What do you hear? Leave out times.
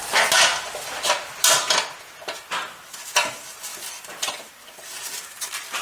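A sheet-metal panel clattering and knocking as a tucking fork is twisted into its edge to form tucks for shrinking the metal. There are a handful of sharp metallic knocks at uneven intervals.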